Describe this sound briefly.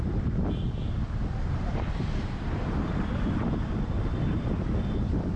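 Car driving on a hill road: steady engine and road noise.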